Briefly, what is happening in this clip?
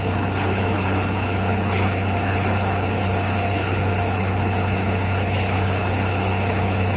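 Industrial fryer line running, its motor-driven mesh conveyors giving a steady machine hum with a constant tone.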